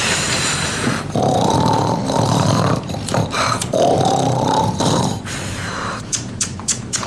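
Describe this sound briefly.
A person snoring.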